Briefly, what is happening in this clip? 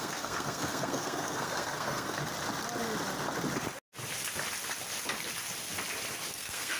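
Heavy rain mixed with hail pelting down, a dense steady hiss of drops and hailstones hitting the ground.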